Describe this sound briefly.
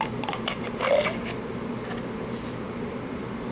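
Small probe parts being handled on a workbench: a few light clicks.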